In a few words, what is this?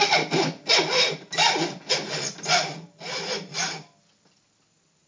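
hacksaw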